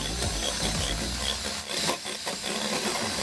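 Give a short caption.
Electric hand mixer running, its beaters whisking raw eggs in a ceramic bowl.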